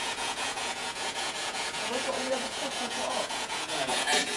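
Spirit box radio sweeping through stations: rapid, evenly spaced bursts of static, with faint snatches of voice-like sound.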